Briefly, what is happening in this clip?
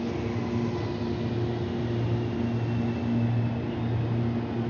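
CPTM Series 8500 electric train pulling into the platform and slowing, a faint falling whine over a steady electrical hum.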